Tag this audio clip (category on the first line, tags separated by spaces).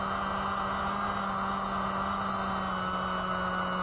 Sound effects > Objects / House appliances
Blue-brand Blue-Snowball bubble bubble-machine fan machine motor run turn-off turn-on